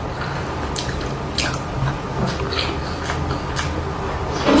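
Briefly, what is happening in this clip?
Close-miked biting and chewing of a soft sandwich cake: wet mouth clicks and smacks throughout.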